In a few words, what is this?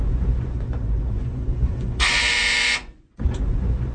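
tumble dryer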